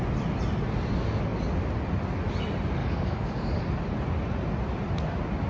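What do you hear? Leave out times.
Steady low outdoor rumble of city background noise.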